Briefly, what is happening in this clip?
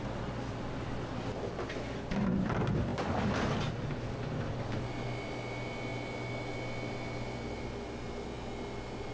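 Kitchen work clatter: scattered knocks.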